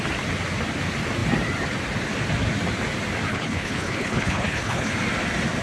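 Steady outdoor city street ambience: a low, even rumble of distant traffic with a faint hiss, and no distinct events.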